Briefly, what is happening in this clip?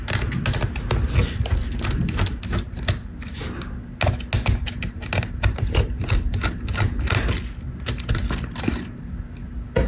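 Scattered light clicks and taps of a precision screwdriver working small screws out of the metal brackets over a laptop's flat display cables, with small parts being handled and set down.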